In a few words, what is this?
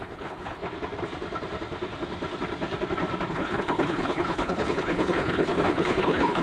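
steam locomotive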